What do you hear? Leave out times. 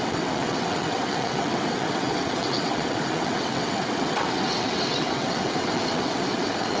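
Steady outdoor background hiss, broken by a handful of short sharp clicks or snaps.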